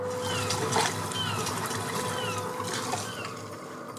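HF radio receiver tuned to the WWV time-signal broadcast from Fort Collins: a hiss of shortwave static over a faint steady tone, with a couple of faint ticks marking the seconds.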